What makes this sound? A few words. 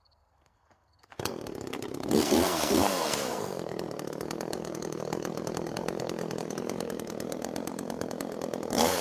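chainsaw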